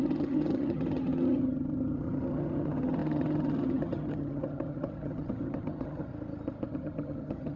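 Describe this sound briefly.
Quad (ATV) engine running under throttle as it is ridden along a dirt trail.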